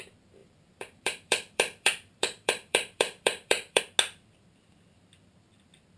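Tool tapped into the seam between the aluminium crankcase halves of a Triumph Daytona 675 engine to break the sealant and split the cases. One tap comes first, then a run of about a dozen sharp taps at roughly four a second.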